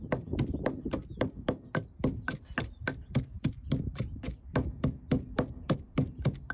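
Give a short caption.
Wooden pestle pounding chili and garlic in a wooden mortar.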